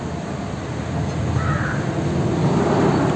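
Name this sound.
crow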